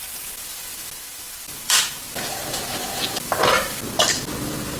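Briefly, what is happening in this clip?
Cooking sounds.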